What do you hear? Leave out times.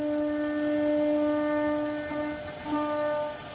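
CNC router spindle carving a wooden panel: a steady, high-pitched whine that holds one pitch, with short breaks and dips in level as the bit bites into the wood.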